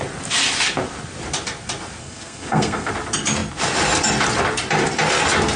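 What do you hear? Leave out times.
Kitchen handling sounds.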